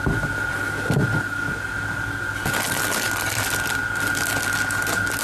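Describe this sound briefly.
Plastic bags of model-kit parts crinkling as they are handled and lifted out of the box.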